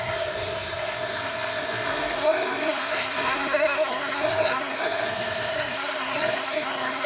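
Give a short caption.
Electric 5-litre ULV cold fogger running, its blower motor giving a steady high whine over a rush of air as it sprays water mist.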